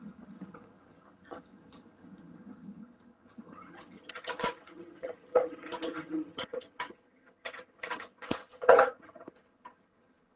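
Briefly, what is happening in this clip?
Metal hand tools clinking, tapping and scraping against the metal parts of a Honda CBR250 (MC22) engine's open cylinder head.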